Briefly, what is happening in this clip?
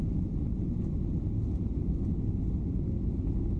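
Cabin noise of a Boeing 737-800 at takeoff thrust, heard from a seat over the wing: the steady low rumble of its CFM56-7B engines and the airflow as the aircraft leaves the runway and climbs.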